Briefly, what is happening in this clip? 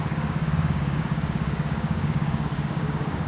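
Steady low engine hum.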